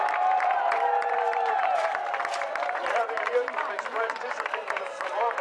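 Crowd cheering and clapping: many voices shouting at once over scattered sharp hand claps.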